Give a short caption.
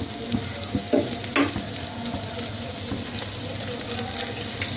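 Oil sizzling in a hot pan of stir-fried prawns, beans and onion.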